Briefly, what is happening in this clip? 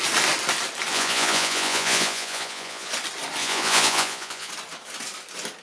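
Tissue paper rustling and crinkling as it is handled and pulled aside in a cardboard shoe box, with a couple of sharp knocks from the box.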